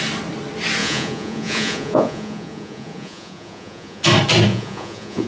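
A perforated metal heat-diffuser plate set down on a gas hob's grate: two sharp metallic clanks close together about four seconds in, with a smaller click after. Before that, a few soft swishes of handling and a light knock.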